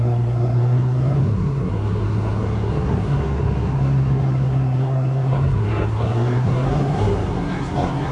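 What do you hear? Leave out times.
Side-by-side UTV engine running under way on a gravel track, with tyre and road noise.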